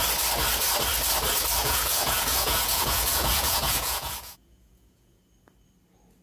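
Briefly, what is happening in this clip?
Sandpaper rubbed by hand over the flat of a steel cleaver blade in quick back-and-forth strokes.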